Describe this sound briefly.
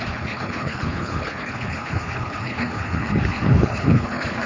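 A tractor engine runs steadily while it drives a tractor-mounted reaper binder through the crop, growing louder as the machine comes closer.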